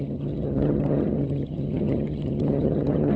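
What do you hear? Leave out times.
Mountain bike riding fast down a dirt trail: wind buffeting the camera microphone as a loud, dense rumble, with the rattle of the bike and its tyres over rough ground.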